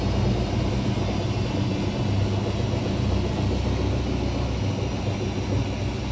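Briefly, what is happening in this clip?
Daewoo DWD-FT1013 front-loading washing machine running: a steady motor hum with several held tones.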